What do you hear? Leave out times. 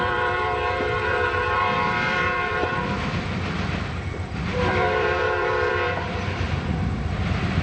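Diesel freight locomotive's fouled multi-chime air horn sounding a series of blasts for a grade crossing.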